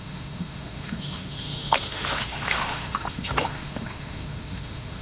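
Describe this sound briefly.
Hands sloshing and splashing irregularly in shallow muddy water, groping along the bottom for fish.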